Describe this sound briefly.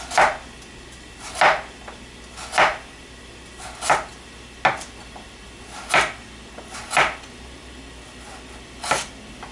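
Kitchen knife chopping carrot into matchstick strips on a cutting board.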